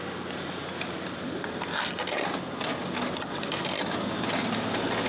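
Coins fed one at a time into a vending machine's coin slot, making a series of sharp clicks and clinks as they drop into the coin mechanism. Most of the clinks come in a quick run in the second and third seconds, with a few more later.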